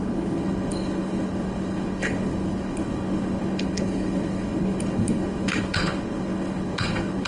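About six sharp, isolated clicks of a computer mouse and keyboard, spaced irregularly over several seconds, in a quiet room.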